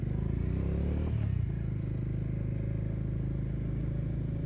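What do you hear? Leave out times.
Motorcycle engine running under way on a rough gravel road, heard from the rider's seat. Its pitch rises a few times as the bike picks up speed.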